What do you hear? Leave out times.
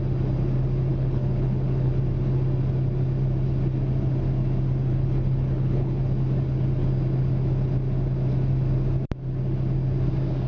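Pilatus PC-6 Porter's turboprop engine and propeller droning steadily, heard inside the cabin.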